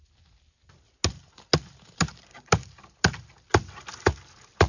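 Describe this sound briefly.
Hatchet chopping a thin tree trunk.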